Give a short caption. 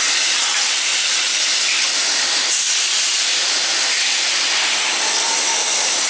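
Welded-pipe tube mill line with its flying cold saw running: a loud, steady hiss of machinery that goes on without a break.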